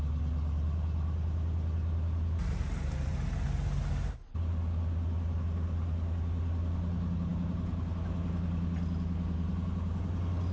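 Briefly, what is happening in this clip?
Off-road wrecker's engine running at low revs while towing a rock buggy on its hook, the pitch shifting up and down now and then.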